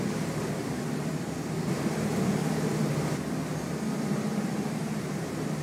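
A boat's engine running steadily under way: a low, even drone with a rushing noise over it.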